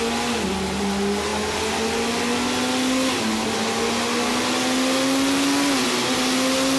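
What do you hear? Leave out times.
Suzuki Hayabusa's inline-four engine accelerating hard on a roller dynamometer.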